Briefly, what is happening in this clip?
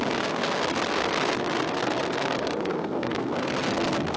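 Loud, steady rush of wind and road noise from a moving vehicle, with wind buffeting the microphone; the low rumble swells and eases in stretches.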